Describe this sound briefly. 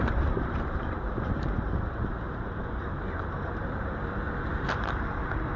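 Street noise picked up on a handheld camera: a steady low rumble like traffic.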